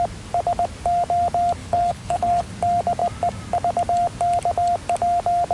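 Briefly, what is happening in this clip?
Morse code from a Yaesu FT-817 transceiver: a single steady tone keyed in dots and dashes, sending a 'CQ SOTA de VK1CT' call for a Summits on the Air activation.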